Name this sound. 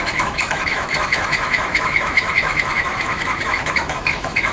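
paint stirring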